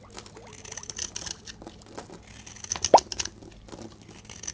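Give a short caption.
Utility knife blade shaving and scraping a bar of dried-out soap.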